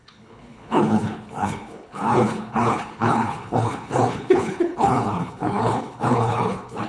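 A dog growling in a string of short, rapid vocal pulses, about two a second, starting about a second in.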